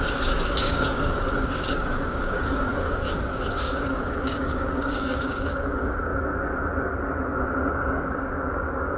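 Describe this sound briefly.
Crickets chirping in a steady pulsing trill, with a few short bird calls and scattered faint clicks over a faint steady drone.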